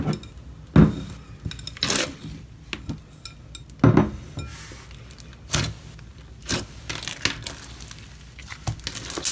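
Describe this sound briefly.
Hands squishing, pressing and stretching a thick pink slime with foam beads mixed in. It gives irregular sticky pops, crackles and tearing sounds.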